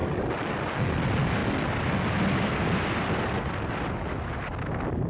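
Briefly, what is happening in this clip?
Wind rushing over the microphone of a camera carried by a skier moving downhill, mixed with the hiss and scrape of skis on snow through the turns.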